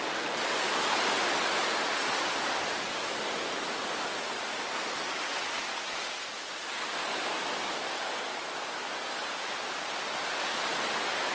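Small waves washing up on a sandy beach: a steady rush of surf that eases briefly about six and a half seconds in.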